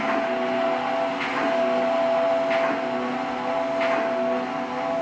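Sound-installation drone played through speakers: several held tones layered and sustained, with a soft swish recurring about every second and a quarter.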